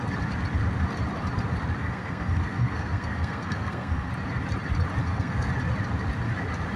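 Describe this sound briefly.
Road and engine noise inside a moving car's cabin: a steady low rumble that runs on without a break.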